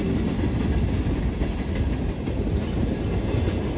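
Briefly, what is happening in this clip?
Freight train of autorack cars rolling past at speed: a steady low rumble with the clickety-clack of steel wheels over the rail joints.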